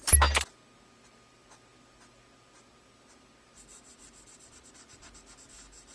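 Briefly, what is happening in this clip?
A brief loud swoosh falling in pitch and ending in a low thump.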